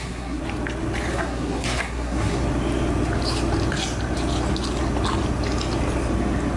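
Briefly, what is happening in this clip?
Siberian husky biting and chewing a green apple.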